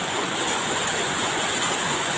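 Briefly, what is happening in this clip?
Waterfall water cascading down a rocky chute into a pool.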